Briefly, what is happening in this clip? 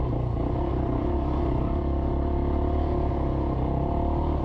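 Dirt bike engine running steadily under way.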